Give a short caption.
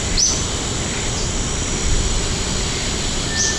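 Forest ambience: a steady, high insect drone.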